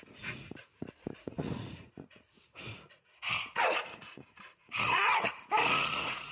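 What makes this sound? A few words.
dog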